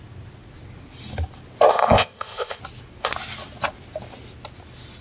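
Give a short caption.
Handling noise from a plastic RCA portable AM/FM stereo cassette player being turned over in the hand: rubbing and scraping on the casing and a few light clicks.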